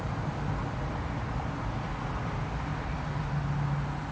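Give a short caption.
A car driving: steady road noise with a low engine hum that shifts in pitch now and then.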